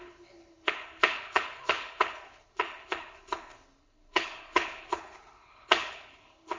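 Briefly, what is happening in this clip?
Kitchen knife slicing fresh bamboo shoots into thin strips on a cutting board.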